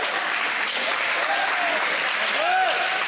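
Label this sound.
buzzer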